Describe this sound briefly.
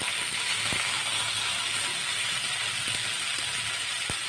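Boiled potato, cauliflower and bean pieces frying in oil in a kadai: a steady sizzle with a few sharp clicks.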